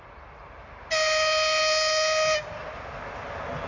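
TEP70 diesel locomotive sounding its horn in one steady blast of about a second and a half, starting a little after a second in. After the blast, the rumble of the oncoming locomotive and its passenger train grows steadily louder.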